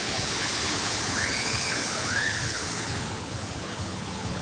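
Rushing, splashing water noise, with a brighter hiss for the first three seconds or so.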